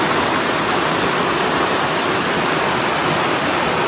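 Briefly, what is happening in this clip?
Mountain stream rushing over rocks: a steady, even rush of water.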